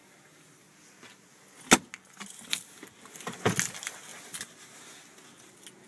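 Plastic center console lid of a truck's split bench seat being swung shut, latching with one sharp, loud click about two seconds in, followed by a run of lighter clicks and rattles over the next two and a half seconds.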